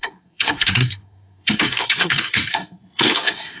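Typing on a computer keyboard: quick runs of keystrokes in about four bursts, with short pauses between them. A faint steady low hum lies underneath.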